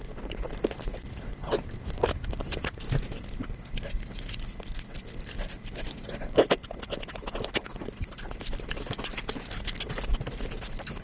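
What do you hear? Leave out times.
Close-miked mukbang eating sounds: a person chewing and biting food.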